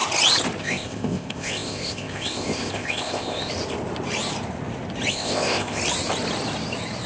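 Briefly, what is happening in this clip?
Redcat Racing Caldera radio-controlled short course truck driving over a dry lawn: its motor whines up and down in pitch with repeated bursts of throttle, with its tyres scuffing through the grass and dirt.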